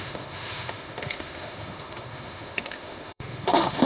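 Water bubbling at the boil in a wok as eggs are lowered in, with a few light clicks. Near the end a metal wok lid clatters loudly as it is set down on the wok.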